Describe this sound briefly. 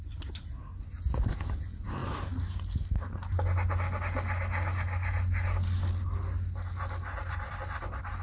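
Coloured pencils shading back and forth on paper over clipboards.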